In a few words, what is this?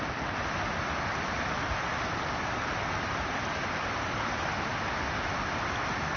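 stream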